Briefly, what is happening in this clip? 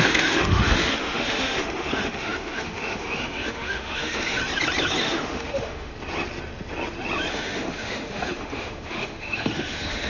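Redcat Volcano RC monster truck's motor and drivetrain whining, the pitch rising and falling with the throttle as its tyres churn through snow.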